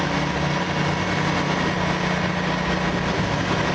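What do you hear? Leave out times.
Drilling-rig machinery running steadily: a loud, continuous engine drone with a strong hum.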